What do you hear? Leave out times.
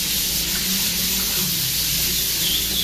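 Two people sanding walls by hand with sandpaper.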